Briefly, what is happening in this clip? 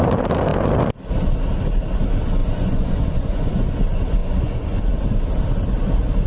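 Blizzard wind buffeting the microphone as a loud, continuous rushing noise.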